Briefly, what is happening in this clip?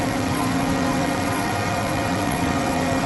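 Large CNC bridge mill running while its ram head travels down.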